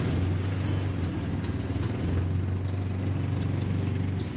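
An odong-odong tourist train's Yamaha Mio single-cylinder scooter engine running steadily while the train is under way. Its low hum dips briefly about two seconds in and eases near the end.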